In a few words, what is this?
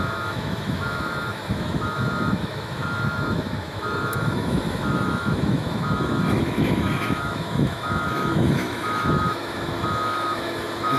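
reverse alarm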